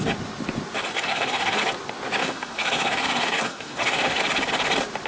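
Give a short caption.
A bare hacksaw blade, held in the hand without a frame, sawing back and forth through the wall of a plastic water jug: a rasping in runs of quick strokes broken by short pauses.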